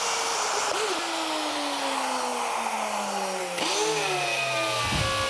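Plunge router's motor winding down, its whine falling steadily in pitch over about four seconds, then running at a steady pitch again near the end, over a steady hiss.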